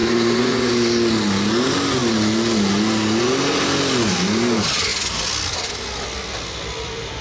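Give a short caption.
Light-limited super stock pulling tractor's turbocharged diesel engine running hard under sled load.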